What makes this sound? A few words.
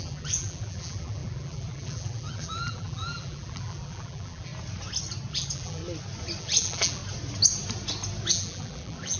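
animal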